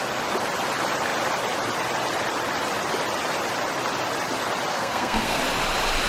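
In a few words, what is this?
river rapids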